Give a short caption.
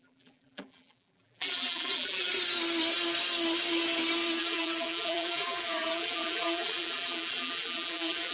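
A few faint knocks of wood being handled.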